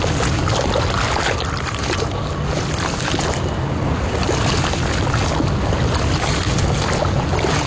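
Muddy water sloshing and splashing in a basin as hands dunk and rub a porous cylinder of dry clay, with many small crackles and drips over a steady low rumble.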